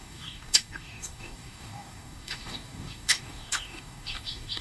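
A person chewing a big mouthful of leaf-wrapped miang with the mouth closed, with a few sharp clicks from the mouth, the loudest about half a second in and just before three and a half seconds in.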